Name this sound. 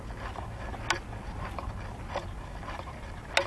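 clicks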